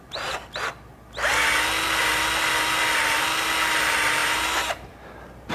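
Cordless drill spinning a rod-building reamer to open up the bore of a reel seat. Two quick trigger blips come first, then a steady run of about three and a half seconds with an even whine that cuts off suddenly.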